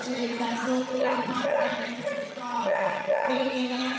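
A dog barking in short sharp barks, about four in the second half, over a background of voices.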